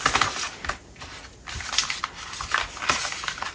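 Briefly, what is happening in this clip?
A small cardboard retail box being handled and turned over in the hands: faint rustling and scraping of fingers sliding on the box in several short bursts.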